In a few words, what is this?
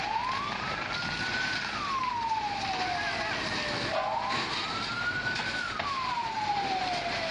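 siren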